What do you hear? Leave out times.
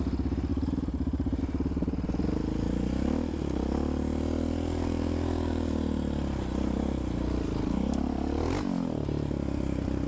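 A Yamaha Raptor 700R ATV's single-cylinder four-stroke engine under throttle while riding.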